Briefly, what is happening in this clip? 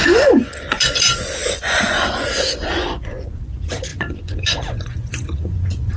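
Metal forks and spoons clinking and scraping against ceramic plates, as scattered sharp clicks.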